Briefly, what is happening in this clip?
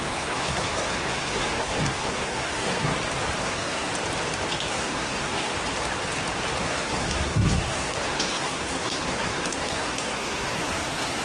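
Steady rain falling, with scattered close drip ticks and a few louder low thuds.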